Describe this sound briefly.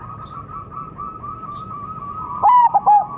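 Zebra dove (perkutut) cooing.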